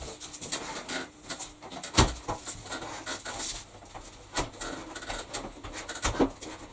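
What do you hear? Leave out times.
Scattered knocks and clicks of a BUSH front-loading washing machine being shoved back into its cabinet gap and its controls handled.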